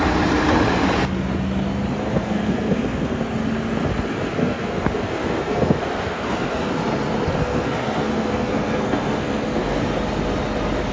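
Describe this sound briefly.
Heavy diesel earthmoving machinery running steadily.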